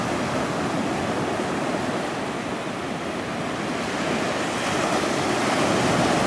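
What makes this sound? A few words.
ocean surf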